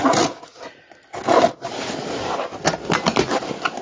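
Utility knife slitting the packing tape on a cardboard shipping box in short scratchy strokes, then the cardboard flaps pried and pulled open, with a few sharp clicks about three seconds in.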